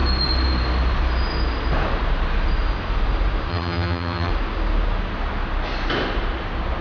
morgens im parkhaus - motorenresonanzen, schritte, lüftungsrohe
soundmap nrw:
social ambiences/ listen to the people - in & outdoor nearfield recordings
nové mesto platz, tiefgarage